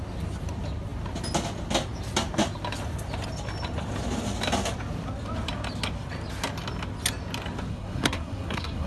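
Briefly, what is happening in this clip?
Scattered metallic clinks and knocks as a truck differential's carrier and ring gear are handled and set into the steel housing.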